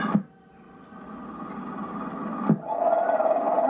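Children's voices from an old home video, heard through a TV speaker, break off abruptly at an edit. Faint hiss follows and slowly grows louder. A click near three seconds in is followed by a long held note in a voice.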